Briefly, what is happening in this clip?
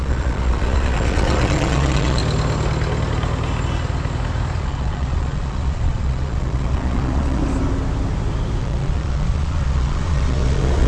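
Several tractor engines running as the tractors drive past one after another, each swelling louder as it goes by close.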